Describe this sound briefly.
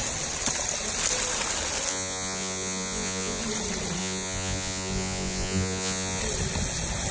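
Shallow water running over a sandy, pebbly bed: a steady rushing, trickling flow.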